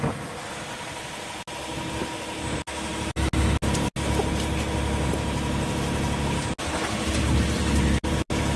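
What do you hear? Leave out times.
Fishing boat's inboard engine running steadily under a constant rushing noise of wind and sea, with a low hum that swells and eases now and then.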